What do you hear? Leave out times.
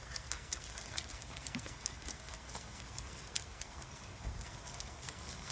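Domestic rabbit chewing fresh leafy greens: a rapid, irregular run of small crisp crunches over a steady low rumble.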